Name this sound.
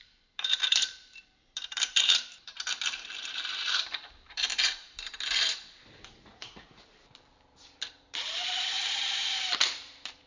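power tool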